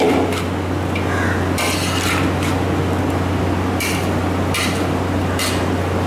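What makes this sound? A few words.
spatula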